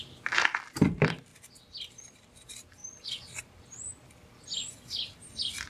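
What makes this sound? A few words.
drill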